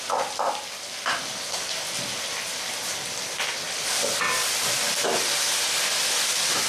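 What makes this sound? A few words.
frying food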